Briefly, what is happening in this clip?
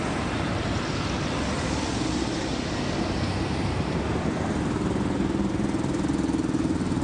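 Street traffic: car engines running and road noise from passing vehicles, a steady rumble of city traffic.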